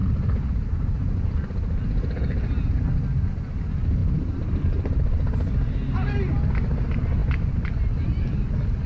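Wind buffeting an outdoor camera microphone, a steady low rumble, with distant voices calling out about six and a half seconds in.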